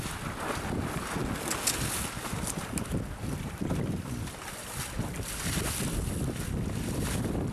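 Gusty wind buffeting the microphone, rumbling unevenly, over the wash of choppy water.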